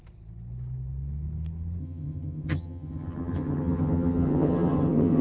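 Hyundai Genesis Coupe's engine heard from inside the cabin, pulling away at low revs and then accelerating, its note climbing steadily in pitch through the second half. A single sharp click about two and a half seconds in.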